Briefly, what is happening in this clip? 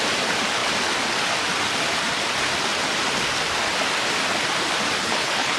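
River rapids: fast white water rushing over and between boulders, a loud, steady rush.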